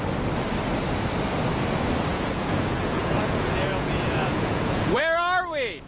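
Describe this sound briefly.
Whitewater rapids below a dam spillway, a steady, dense rushing noise.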